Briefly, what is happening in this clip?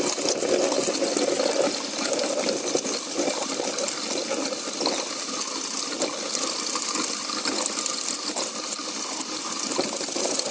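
Tap water running steadily and splashing over the plastic cyclone assembly of a Dyson V6 vacuum held in the stream, draining into a sink.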